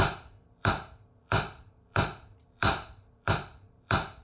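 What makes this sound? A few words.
drumsticks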